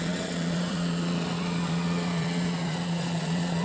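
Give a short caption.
International Harvester pulling tractor's engine running at high revs under load while it drags a weight-transfer sled.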